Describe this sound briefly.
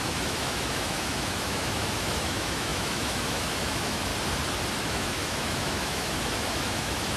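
Rushing whitewater of a rocky mountain river: a loud, steady hiss of tumbling water.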